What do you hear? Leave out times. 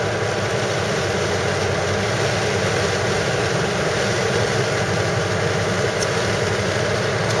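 Steady road and engine noise of a moving car, heard from inside the cabin.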